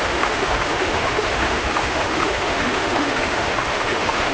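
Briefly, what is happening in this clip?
Waterfall and river water rushing steadily, an even splashing hiss with no breaks.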